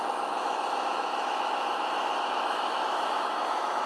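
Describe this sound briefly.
Radio-controlled scale construction models running, a steady engine-like drone.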